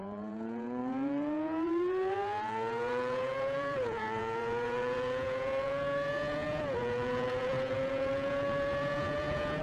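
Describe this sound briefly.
Suzuki Hayabusa's inline-four engine at full throttle.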